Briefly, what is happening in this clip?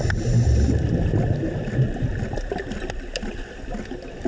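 Underwater water noise at the camera.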